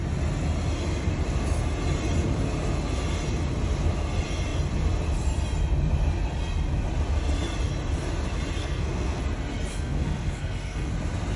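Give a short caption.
Double-stack container freight train rolling past a level crossing: a steady, deep rumble of wheels on rail, heard from inside a car.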